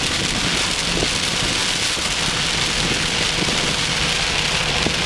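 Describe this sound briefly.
Heavy rain pouring steadily onto a car in a thunderstorm, a loud, even hiss.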